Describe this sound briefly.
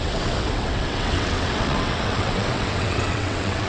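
Steady open-air city background noise.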